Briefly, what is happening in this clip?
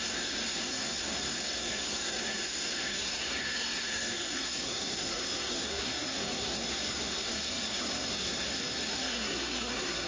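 Table saw running with a dust collector, its blade ripping through a plywood panel held down by spring-loaded rollers.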